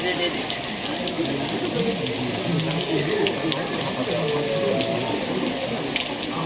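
Steady rain falling, an even hiss with scattered small drip ticks, with people's voices talking underneath.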